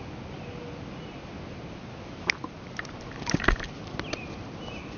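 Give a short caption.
Handling sounds of a fish being unhooked with forceps: a few short, sharp clicks.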